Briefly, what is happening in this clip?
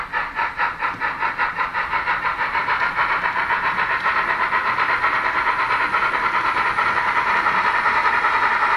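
Sound decoder of a Roco H0 model DB class 86 steam locomotive playing its exhaust chuffs through the model's small speaker.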